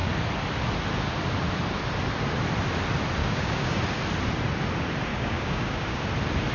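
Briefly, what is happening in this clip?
Ocean surf making a steady rushing noise.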